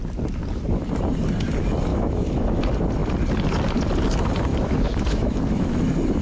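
Knolly Warden mountain bike rolling along a dirt singletrack: tyre rumble and wind on the microphone, with scattered clicks and rattles from the bike over the rough trail. It gets louder about a second in as the bike picks up speed.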